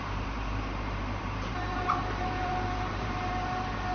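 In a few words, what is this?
shutter motor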